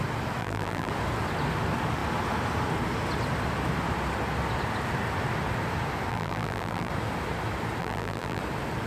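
Steady outdoor background noise with a low rumble, and a few faint, short high chirps.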